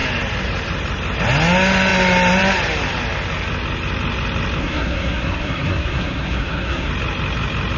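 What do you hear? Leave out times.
Pickup truck cab noise: a steady low engine and road rumble while driving slowly, cutting abruptly to a quieter background with a short rising.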